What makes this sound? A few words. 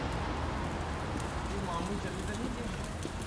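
city ambience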